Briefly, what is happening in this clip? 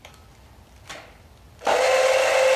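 Razor E100 electric scooter's motor and chain drive spinning the rear wheel freely on throttle tests: after some light clicks of handling, three bursts of a steady whine start suddenly at full speed, and each time power is cut the whine falls in pitch as the wheel coasts down. The repairer is checking that the throttle works and that the brake switch kills the circuit.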